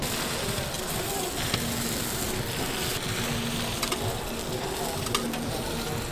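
Giant takoyaki batter sizzling in hot griddle pans, with a few short clicks of metal tongs.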